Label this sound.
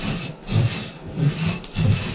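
scrubbing rag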